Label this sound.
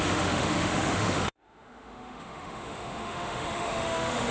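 fire truck siren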